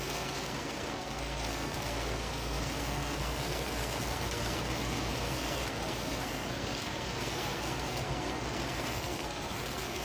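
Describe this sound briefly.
Steady road noise inside a semi truck's cab on a rain-soaked highway: a low engine drone under the hiss of tyres running through standing water and rain.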